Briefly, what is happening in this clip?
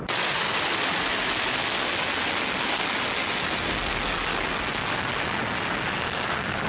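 Rocket motors of launching missiles roaring.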